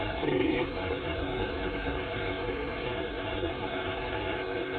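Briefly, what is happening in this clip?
Steady electrical hum made of several constant tones.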